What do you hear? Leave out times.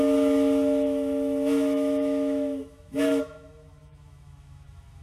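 Antique steam locomotive whistle blown on compressed air instead of steam.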